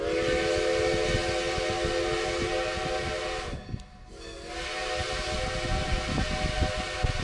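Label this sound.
steam whistle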